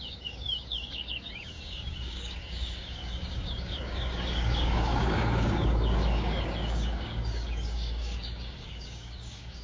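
Caged male chestnut-bellied seed finches (towa-towa) singing quick runs of short, sliding chirps, one phrase after another. A loud rushing noise swells and fades about halfway through.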